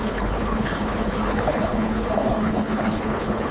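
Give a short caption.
Whisky pouring from a bottle into a glass measuring jug in a steady, unbroken stream as the jug fills.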